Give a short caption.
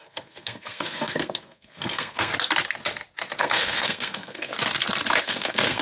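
Plastic packaging of a microwave burger crinkling and crackling as it is handled and opened, a run of irregular clicks and rustles.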